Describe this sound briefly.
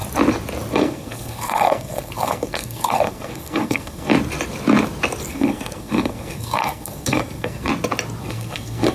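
Biting and chewing dry white clay: a steady run of crisp crunches as pieces are bitten off a thin slab and chewed.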